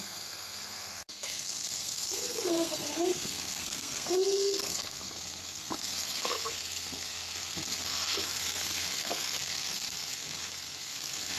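Food sizzling as it fries in a metal pot, with a metal spoon stirring through it: first chicken masala being bhuna'd, then, after a break about a second in, rice and spices stirred into the hot pot.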